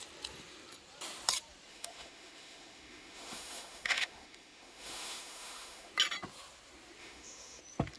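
Flatbread being torn into a stainless steel bowl, then a metal spoon scraping and clinking against the bowl as broth is spooned over the bread. The sounds come as a few separate clinks and scrapes, about two seconds apart, with a low knock near the end.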